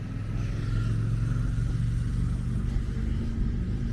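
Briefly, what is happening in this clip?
Road traffic on the street beside the path: a vehicle passes.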